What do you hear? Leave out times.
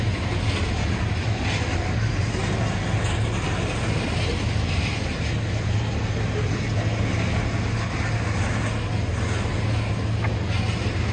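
Norfolk Southern freight train rolling past: a steady, loud rumble of wheels on the rails with faint rattling and clicking from the cars.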